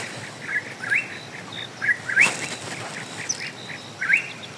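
Small birds chirping in quick short rising notes, with a thin high note now and then. A brief rustle or knock comes just after the start and another, the loudest sound, about two and a half seconds in.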